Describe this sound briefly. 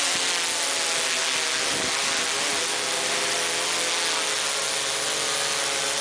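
Mariner waterproof quadcopter's four electric motors and propellers whining as it hovers close overhead. The pitch wavers up and down as the motors speed up and slow to hold position against a strong wind, over a steady rushing hiss.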